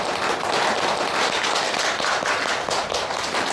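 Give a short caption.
A roomful of students clapping their hands in steady applause.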